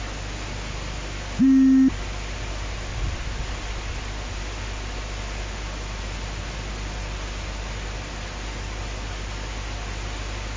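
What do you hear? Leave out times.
Steady rushing hiss of water churning in an aerated biofloc shrimp pond, with air bubbling up from the aeration lines as the pond is topped up with water.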